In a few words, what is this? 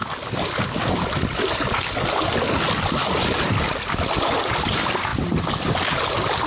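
rowboat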